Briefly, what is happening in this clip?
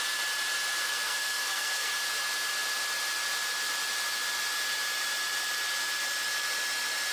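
Dyson Airstrait blowing hot air in wet mode: a steady rush of air with a high motor whine.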